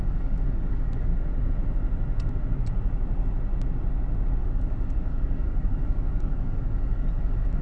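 Steady low rumble and rush inside a car cabin, typical of the car's engine idling, with a few faint clicks.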